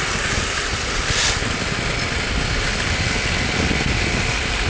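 Motorcycle on the move: a steady low rumble of the engine under the hiss of wind on a helmet-mounted microphone.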